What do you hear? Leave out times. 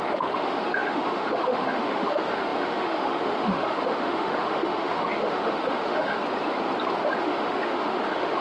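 Shallow rocky stream running over stones: a steady babble of water with small splashes and gurgles scattered through it.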